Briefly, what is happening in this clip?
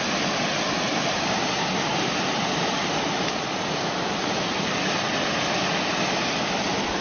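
Steady rush of a rocky stream running over stones in a small cascade.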